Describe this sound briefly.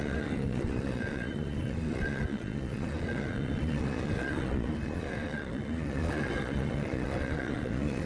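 Double-stacked container freight train passing close by at speed: steady rumble and clatter of wagon wheels on the rails.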